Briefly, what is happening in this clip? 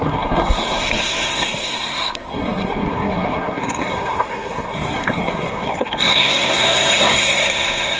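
Scuba diver breathing through a regulator underwater: a hissing breath drawn in and a rush of bubbles breathed out, repeating in a slow, uneven cycle with short lulls. A few sharp clicks stand out.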